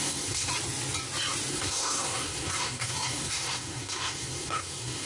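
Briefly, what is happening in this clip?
Sliced smoked duck with garlic and ginger sizzling in hot oil in a wok, with a metal spatula scraping and clinking against the wok as it is stir-fried.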